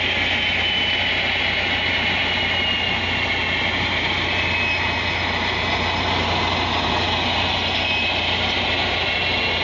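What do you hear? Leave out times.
Sound decoders in HO-scale diesel locomotives playing a steady diesel engine sound through their small speakers, with a high whine that wavers up and down in pitch.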